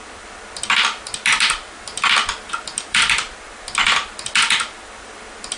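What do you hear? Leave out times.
Computer keyboard keystrokes and mouse clicks from Blender shortcuts, loop cut and vertex slide. Scattered single taps, some in quick pairs like a key double-tapped, with short pauses between.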